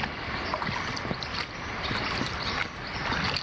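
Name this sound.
paddling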